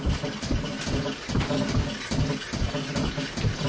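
Feet stomping on a floor in a steady rhythm during a train-style dance, a thud about every third of a second.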